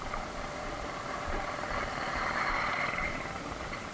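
Wind rumbling on the microphone of a slowly ridden bicycle, over faint background noise that swells briefly about two seconds in.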